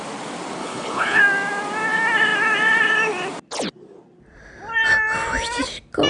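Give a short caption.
Cat meowing over and over, some calls short and some drawn out and wavering.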